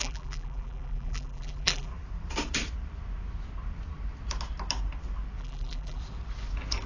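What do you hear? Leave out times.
Metal tools and lathe parts being handled.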